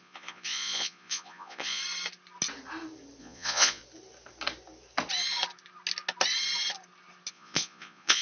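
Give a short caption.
A pen-style electric precision screwdriver whirring in about seven short bursts, each a brief rising whine, as it backs out Phillips screws, with small clicks between the bursts.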